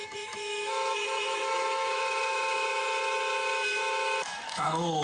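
A live band's closing chord, several notes held steady for about four and a half seconds, then cut off suddenly. A man then starts speaking into a microphone.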